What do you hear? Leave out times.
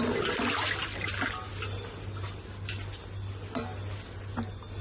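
Hands washing chopped chicken in a metal pot of water: water sloshing and splashing and wet meat squelching as it is stirred and squeezed, in bursts with quieter pauses.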